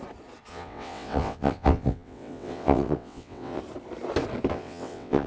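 Cardboard boxes being handled: a retail box sliding out of a shipping carton and being turned over, with scraping and rustling and several sharp knocks and thumps.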